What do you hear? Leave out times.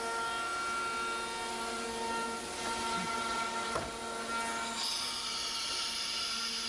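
ATC CNC router's HSD spindle running with a steady whine of several held tones.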